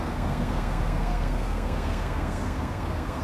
Soundscapes > Urban
Peaceful Summer Nightfall in a Quiet St Petersburg Neighborhood
Запись сделана рядом с 539 школой СПб, 25.07.2025 на Zoom IQ7 Residential area, recorded on July 25th, 2025 using ZOOM IQ7
Saint-Petersburg, Summer, Evening, Street, Russia, City, Kids, Traffic, Dogs